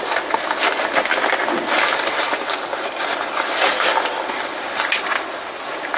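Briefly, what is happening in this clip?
Camping gear being handled on a car's cargo floor: a sleeping mat rustling and small plastic fittings clicking and knocking.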